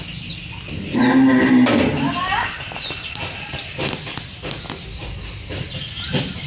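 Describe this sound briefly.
Farmyard chickens clucking.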